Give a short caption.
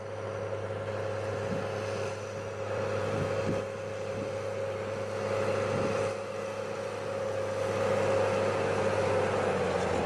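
New Holland T7060 tractor's six-cylinder diesel engine running steadily while it pulls a slurry tanker across a field.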